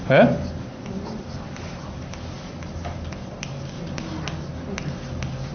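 Chalk writing on a blackboard: a run of short, irregular taps and scrapes as a word is written out.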